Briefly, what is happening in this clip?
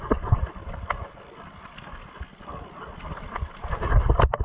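Mountain bike rolling over a rough trail, with irregular knocks, clatters and low thumps from the tyres and frame hitting bumps, over a continuous rumble of rolling noise.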